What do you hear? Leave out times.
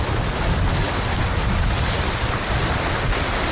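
Wind rumbling and buffeting on the microphone over a steady, even hiss from the sea.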